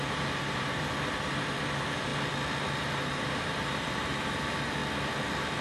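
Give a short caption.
A compressor running steadily: an even mechanical hum with a low drone and a higher held tone, unchanging throughout.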